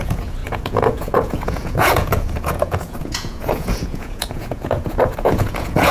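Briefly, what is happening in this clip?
Plastic baling strap being pulled and threaded through the weave of a strap basket: irregular scraping and rustling as it slides against the other straps, with several sharp clicks and snaps.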